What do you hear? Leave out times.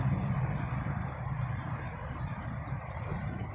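A boat engine running at a steady low hum, with the water churning at the barge's stern; it slowly grows fainter.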